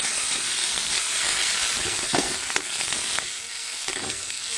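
Onions and ground masala sizzling in hot oil in a steel kadhai, being stirred with a steel spatula that scrapes and knocks against the pan a few times. This is the bhuna stage, frying the masala down.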